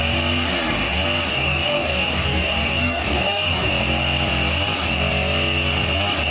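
Two-stroke chainsaw running hard while cutting a mahogany log, its engine pitch dipping and recovering several times under load.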